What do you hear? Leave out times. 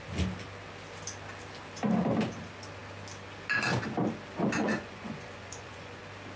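Kitchen clatter: several separate clinks and knocks of glass and metal kitchenware.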